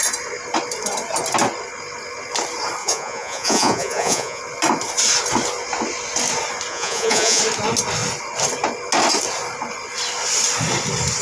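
A flat metal spatula clinking and tapping against a steel gas stove, burner grate and pan while rotis are turned and puffed over the flame: sharp clinks a second or more apart, with quieter handling noise between them.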